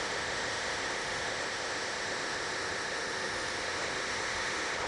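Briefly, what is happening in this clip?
A 4x4 crawling slowly down a rocky track, its engine faint under a steady hiss of wind on the microphone.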